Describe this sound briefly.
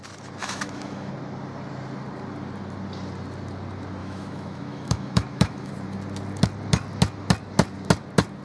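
Claw hammer driving roofing nails through the edge of a Kwik Plug roof patch (galvanized steel over OSB): sharp strikes in quick runs with pauses between, as each nail is set and driven home. A steady low mechanical hum runs underneath.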